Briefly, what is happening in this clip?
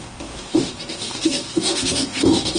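Coloring markers rubbing and scratching in quick strokes across drawing paper, with a few short knocks.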